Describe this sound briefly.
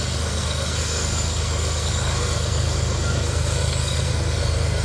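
Freight train of tank cars rolling past with a thin, steady wheel squeal over the rails, under the low running of a mid-train diesel locomotive (distributed power unit) going by.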